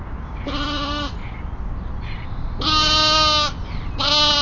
Lamb outside fence in distress, calling to its mother on the other side of the fence. Recorded on a Marantz PMD 661, 23 August 2021, with a Rode NT4.